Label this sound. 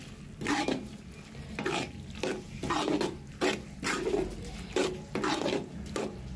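ladle stirring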